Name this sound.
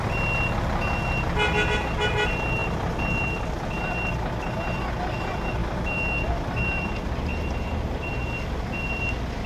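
crane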